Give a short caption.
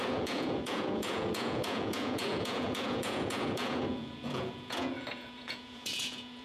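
Hammer and dolly tapping a steel patch panel into a 2004 Dodge Dakota's quarter panel.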